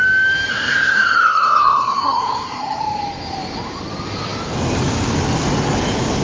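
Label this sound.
jet blast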